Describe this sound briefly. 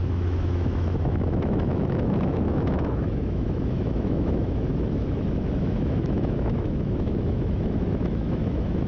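Heavy wind buffeting on a camera mounted outside a Robinson R22 helicopter in flight, over the helicopter's drone.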